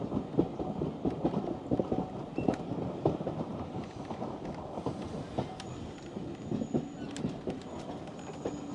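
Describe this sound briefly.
Heritage railway carriage running on the rails, heard from on board: a steady rumble packed with fast irregular clatter from the wheels and running gear.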